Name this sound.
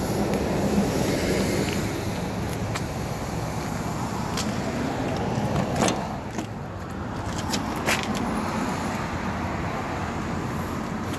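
car door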